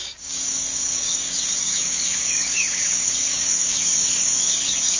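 Amazon rainforest ambience: a steady high insect drone with many quick, falling bird chirps over it, after a brief dip near the start.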